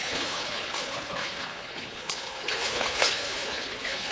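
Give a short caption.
Ball hockey play: plastic ball and sticks clacking on the dry arena floor and knocking against the boards, with players calling out, echoing in a large arena.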